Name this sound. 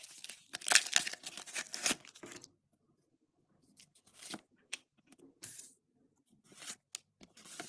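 sticker packet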